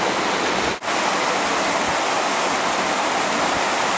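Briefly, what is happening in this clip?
Steady outdoor rushing noise with no rhythm, heard through several spliced clips.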